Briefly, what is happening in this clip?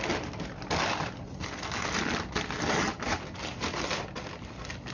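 Crumpled newspaper packing being crinkled and peeled off a cup by hand, an irregular rustling and crackling of paper that comes and goes.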